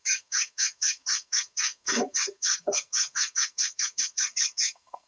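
Charcoal scratching on paper in quick, short, repeated strokes, about four or five a second, with a couple of soft knocks against the drawing board; the strokes stop about a second before the end.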